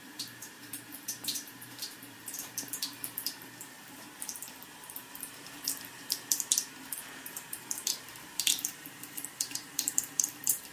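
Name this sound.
cat drinking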